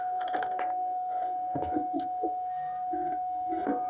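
Baked clay saucer being chewed in the mouth: scattered crisp crunches at an uneven pace, the sharpest one near the end.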